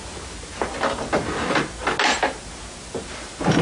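Small household handling sounds at a wooden chest of drawers: a few soft knocks and rustles, one sharp click about two seconds in, and a duller thump near the end.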